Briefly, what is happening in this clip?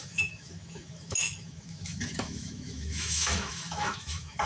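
Wooden spoon knocking and scraping against a frying pan as a tomato-and-pepper sauce is stirred on a gas hob.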